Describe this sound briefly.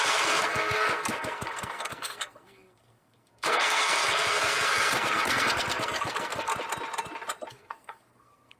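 Single-cylinder Kohler K181 engine being cranked over by its electric starter in three bursts, short, longer and longest, with pauses between, primed with a dab of two-stroke gas to see if it will fire. The cranking beats evenly and fades off within each burst.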